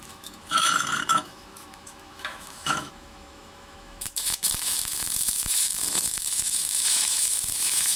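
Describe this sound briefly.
Stick (SMAW) arc welding on sheet steel. After a few short scratchy bursts.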